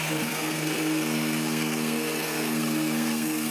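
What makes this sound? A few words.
angle grinder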